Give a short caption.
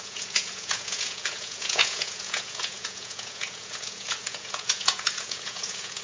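Three eggs frying in a skillet: a steady sizzle with frequent small crackles and pops of spitting fat.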